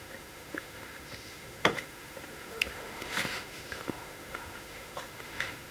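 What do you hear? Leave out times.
Close-miked eating sounds by hand: mouth clicks and chewing, a roti being torn and rice mixed with the fingers. Scattered short, sharp clicks throughout.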